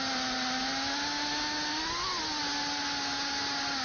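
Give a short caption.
Brushless motors and propellers of a GEPRC Cinelog 35 3.5-inch cinewhoop FPV drone, recorded on board: a loud, steady buzzing whine that changes pitch with the throttle.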